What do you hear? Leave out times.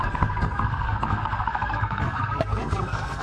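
Police car siren sounding a rapid warble.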